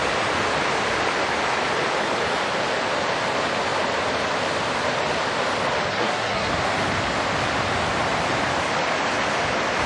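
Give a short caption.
Muddy flash-flood torrent rushing over a stony riverbed, a loud, steady rush of water.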